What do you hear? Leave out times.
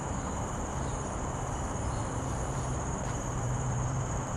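Steady high-pitched chorus of forest insects, with scattered short chirps over it and a low rumble underneath.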